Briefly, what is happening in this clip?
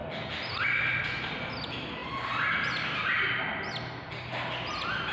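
Budgerigars chirping in the nest box: many short, irregular chirps and chatter, with a few louder bursts and some soft thumps of a bird shifting in the wood shavings.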